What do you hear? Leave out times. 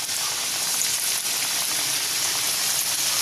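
Potato wedges deep-frying in hot oil: a steady sizzle of bubbling oil that grows a little louder as more wedges are dropped in.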